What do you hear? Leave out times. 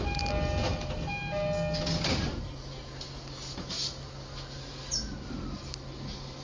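Train door-closing chime.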